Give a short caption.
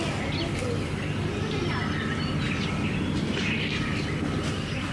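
Small birds chirping faintly, short scattered calls over a low steady background rumble.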